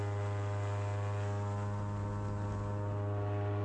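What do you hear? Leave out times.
Airboat's engine and large air propeller running at speed: a loud, steady drone with a strong low hum that holds its pitch throughout.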